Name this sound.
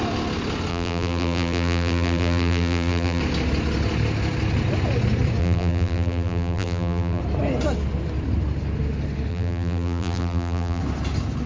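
truck engine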